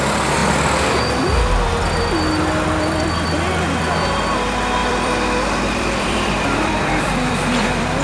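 Busy city street: steady traffic noise with people's voices talking, and a low engine hum for a few seconds in the first half.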